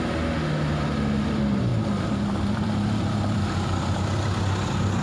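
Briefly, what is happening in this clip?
Diesel truck engines labouring through deep mud.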